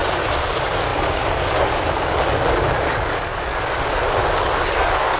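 Steady loud rushing of wind on the microphone and water around a boat under way.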